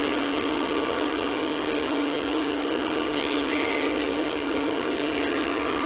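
An IBM XT 5160 running with its case open, the power-supply fan and spinning full-height hard drive giving a steady whirring hum with one constant low tone.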